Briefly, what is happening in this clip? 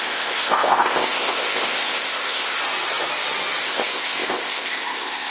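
Shanghai Maglev train running along its elevated guideway, a steady rushing noise that grows louder as it approaches.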